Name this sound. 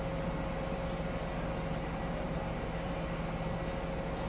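machinery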